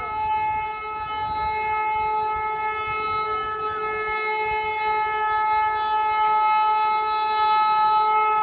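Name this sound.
train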